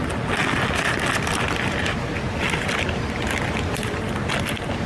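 Clear plastic resealable bag crinkling as it is handled, loudest about half a second to one and a half seconds in, followed by scattered sharp crackles, the sharpest about four seconds in.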